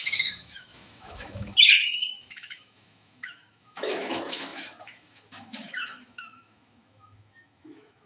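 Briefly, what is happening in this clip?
A flock of budgerigars chirping in short, scattered calls, with wing flaps as birds fly between perches.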